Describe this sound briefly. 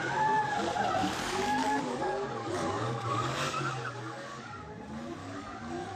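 Pickup truck doing donuts: its engine revs rise and fall again and again while the rear tyres squeal and skid continuously.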